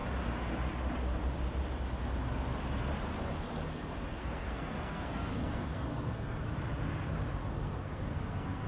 Berliner Pl., Bonn, Alemania - Green & Red
Nordrhein-Westfalen, Deutschland